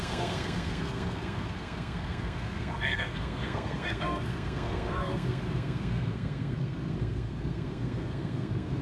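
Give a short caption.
Automatic tunnel car wash heard from inside the car's cabin: a steady, loud low rumble of the wash machinery.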